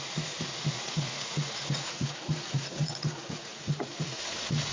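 Silicone spatula stirring a thick masala paste in a non-stick frying pan over a sizzling heat: a quick run of soft low thumps, about four a second, over a faint steady sizzle, with one sharper tap about four seconds in.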